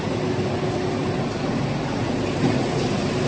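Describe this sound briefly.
An HDPE double-wall corrugated pipe production line running: steady mechanical noise from the extruder and corrugator machinery, with a faint steady hum in it.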